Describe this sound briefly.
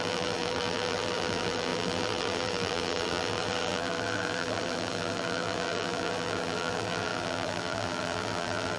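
CNC vertical milling machine running.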